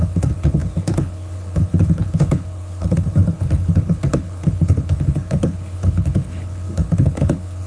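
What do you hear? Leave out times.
Keys of a computer keyboard being typed in quick irregular runs of clicks, a word at a time with short pauses between words, over a steady low hum.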